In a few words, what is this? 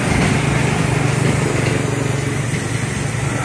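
engine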